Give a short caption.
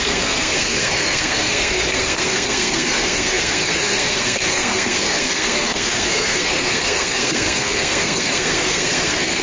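Small river flowing: a steady rush of running water.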